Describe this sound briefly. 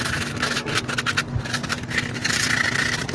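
Sandpaper rubbed by hand along the edges of jigsaw-cut plywood letters, in short, uneven back-and-forth scraping strokes, smoothing the rough cut edges.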